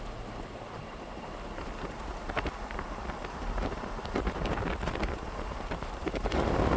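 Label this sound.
car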